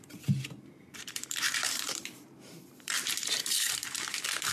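Crinkling and crumpling of Pokémon booster-pack wrappers and packaging being handled, in two spells: about one and a half seconds in, and again from about three seconds in.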